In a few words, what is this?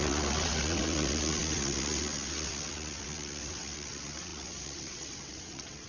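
vehicle engine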